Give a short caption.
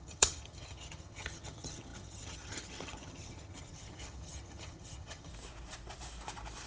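A tightly rolled paper poster being handled and unrolled: scattered soft crinkles and taps of paper, with a few sharper crackles.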